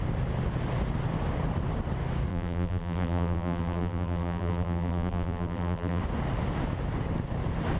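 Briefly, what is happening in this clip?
Motorcycle engine running at a steady cruising speed, its pitch unchanging, with wind rushing over the camera microphone.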